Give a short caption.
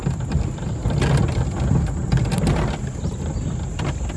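Car driving slowly over a rough unpaved drive, heard from inside the cabin: a low rumble from the engine and tyres with scattered knocks and clicks as it bumps over the uneven surface.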